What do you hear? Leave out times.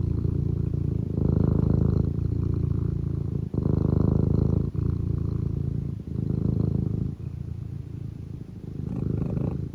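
Tabby cat purring close to the microphone.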